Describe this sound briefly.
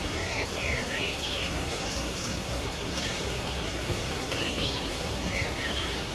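Steady rain falling, an even hiss.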